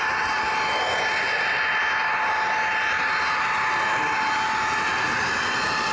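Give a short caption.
HO scale model train rolling along the track, heard close up from a camera riding on the train: a steady, loud rushing rattle of wheels on rail with a constant high whine over it.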